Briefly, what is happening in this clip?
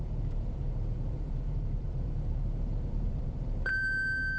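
Mooney M20J's four-cylinder Lycoming IO-360 engine and propeller heard inside the cabin on final approach.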